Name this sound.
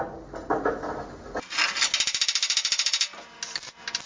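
band saw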